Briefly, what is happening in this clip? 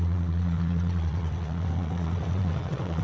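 1955 Ford 600 tractor's 33 hp four-cylinder gasoline engine running steadily at low speed as the tractor drives.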